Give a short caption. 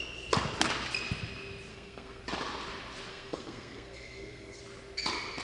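Tennis rally.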